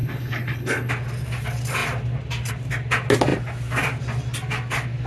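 Paper and fabric scraps being handled and laid on a journal page: light rustles and small taps, with one sharp tap a little past halfway, over a steady low hum.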